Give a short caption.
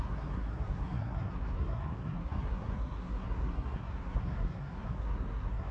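Steady background noise: a low rumble with an even haze above it and no distinct events.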